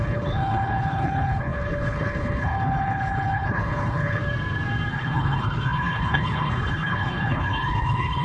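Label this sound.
crossing alarm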